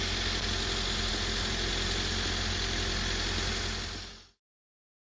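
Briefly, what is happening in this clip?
Steady, loud rumbling noise with a heavy low end.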